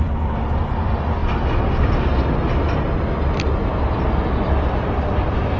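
Steady low rumble of wind on the camera's microphone, with one sharp click about three and a half seconds in.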